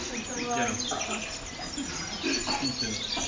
Via S. Francesco, Serra De Conti AN, Italia - Family with woodpeckers
Sony dr 100
Serra De Conti AN, Italy, 26 May